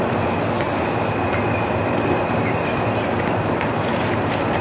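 Steady insect chorus, a constant high-pitched chirring like crickets.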